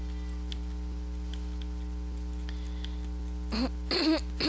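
Steady electrical hum with faint scattered clicks of a computer mouse. Near the end come two short, louder vocal sounds from a woman, falling in pitch.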